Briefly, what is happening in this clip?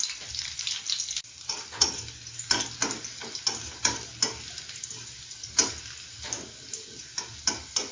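Chopped garlic and red chili sizzling in hot oil in a stainless steel wok, stirred with a metal spatula that scrapes and taps the pan.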